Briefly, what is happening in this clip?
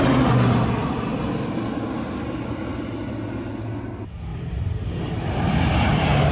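Single-engine airplane passing low overhead.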